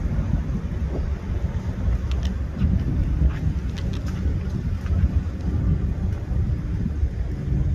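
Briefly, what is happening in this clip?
Steady low outdoor rumble, like wind on the phone's microphone, over a faint low hum.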